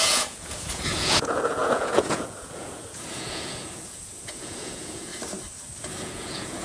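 A thin MDF strip scraping along MDF board as it is pushed into place by hand: a short loud scrape right at the start, then softer rubbing and handling over the next couple of seconds.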